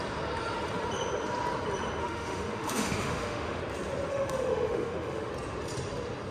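Badminton hall during play: steady background chatter from the crowd, a sharp racket hit on the shuttlecock about two and a half seconds in, a few fainter hits, and sneakers squeaking on the hardwood court floor.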